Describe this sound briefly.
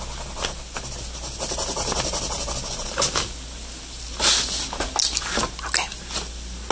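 Pen drawing on paper: a soft scratching.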